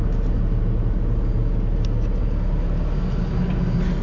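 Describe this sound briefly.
Cat 304E2 CR mini excavator's diesel engine running steadily.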